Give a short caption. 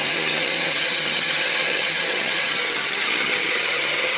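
Corded angle grinder running steadily against the van's bare steel floor, grinding rust from around a bolt hole.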